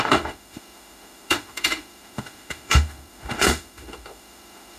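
Crafting tools and paper being moved about on a work table: a string of short knocks and rustles, with a dull thump about three seconds in and the loudest knock just after.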